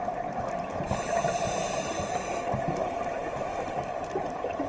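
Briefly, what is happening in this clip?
Scuba diver breathing through a regulator underwater.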